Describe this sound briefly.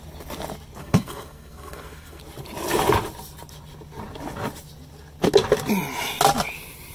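Snap-on plastic lid of a pail being pried off: scattered sharp clicks and snaps and scraping of plastic as the rim is worked loose.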